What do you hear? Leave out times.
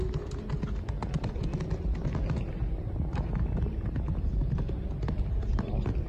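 Hoofbeats of a cantering show-jumping horse on a sand arena, heard as light, irregular clicks and taps over a low steady rumble.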